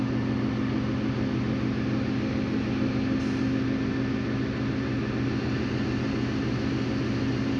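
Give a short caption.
Diesel locomotive engines running steadily with a deep, even hum during shunting.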